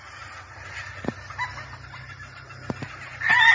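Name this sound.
rooster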